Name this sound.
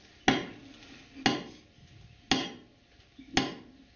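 hammer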